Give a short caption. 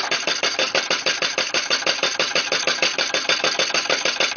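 A long lighter clicks as the burner is lit.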